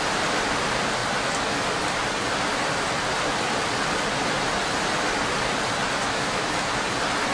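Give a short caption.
Steady gentle rain: an even, unbroken hiss with faint scattered drop ticks.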